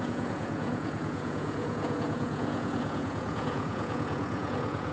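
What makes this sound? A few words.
tractor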